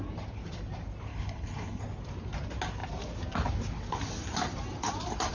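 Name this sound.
horse hooves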